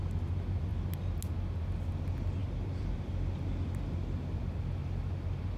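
Steady low rumble of motor traffic, with two sharp clicks a little over a second in.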